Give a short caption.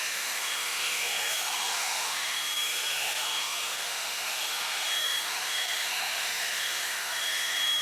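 Revlon One-Step Volumizer hot-air brush running steadily: a rush of blown air with a high, steady whine over it. The sound shifts slightly now and then.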